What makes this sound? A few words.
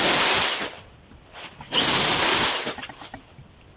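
drill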